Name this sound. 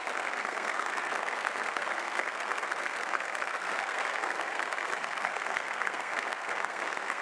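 applause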